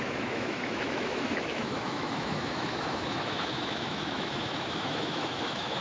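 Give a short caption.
Rocky mountain stream rushing steadily, water pouring over boulders in a small cascade into a pool.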